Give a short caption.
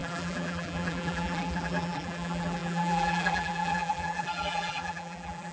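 Metal lathe running under cut, turning a steel axle shaft as the tool peels off long ribbons of swarf. The machine hums steadily, and a whining tone rides over it, swelling and fading.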